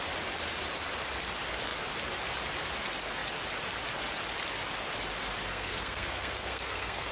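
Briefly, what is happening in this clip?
Steady hiss of background noise with a low hum beneath it and a few faint clicks; no speech.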